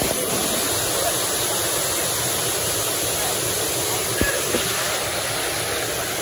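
Steady rush of a rocky stream pouring over the top of a waterfall, with a few faint knocks near the end from the phone being handled.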